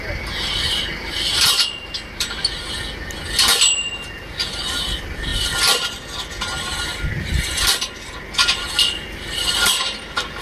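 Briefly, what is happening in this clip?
Borewell drilling rig's rope-and-pulley hoisting gear working.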